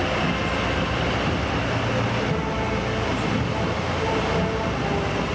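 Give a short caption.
Heavy missile-launcher transport vehicles driving past: a steady, loud, low engine rumble that runs without a break.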